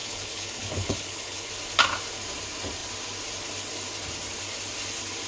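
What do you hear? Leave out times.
Light clicks and knocks of a spoon against kitchen containers as seasoning is scooped in.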